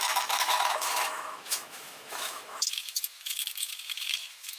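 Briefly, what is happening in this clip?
Flat metal scraper blade scraping and chipping deteriorated lining and charcoal ash out of a steel-bucket foundry furnace, in irregular scrapes and clinks.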